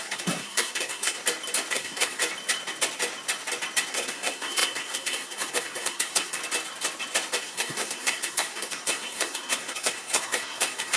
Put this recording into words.
Ambiente junto a la verja de una granja. Además de los sonidos ocasionales de los animales, destacan los ritmos producidos por un motor.